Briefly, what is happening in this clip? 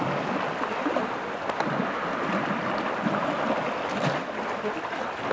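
Small sea waves lapping and splashing against shore rocks.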